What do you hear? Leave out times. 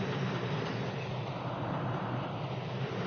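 New York City subway train running out of the station along the platform: a steady rumble of wheels and traction motors, with a few brief high squeals from the wheels.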